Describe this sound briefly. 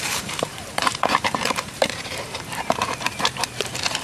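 Wooden pestle pounding chili and spices in a wooden mortar.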